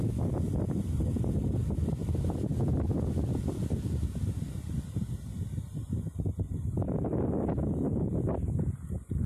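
Wind buffeting the microphone: a loud, uneven low rumble that rises and falls throughout.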